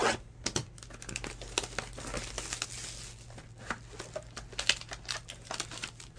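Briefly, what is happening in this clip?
Packaging crinkling and tearing, with scattered clicks and taps, as a Tier One trading-card box is handled and opened.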